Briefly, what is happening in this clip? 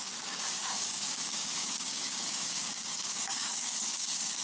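Slices of banana tree stem deep-frying in hot oil in a small camping pot, with a steady sizzle throughout. A metal spoon stirring the slices clicks a few times against the pot.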